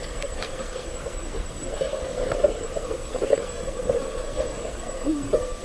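Muffled underwater gurgling and bubbling of pool water stirred by a dog diving to the bottom, heard through a submerged camera.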